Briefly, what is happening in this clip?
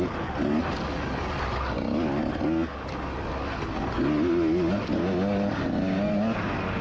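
Husqvarna TE150 two-stroke enduro bike engine revving up and down in short throttle bursts.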